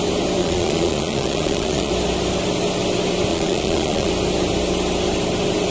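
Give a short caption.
A steady machine hum with an even hiss, unchanging throughout.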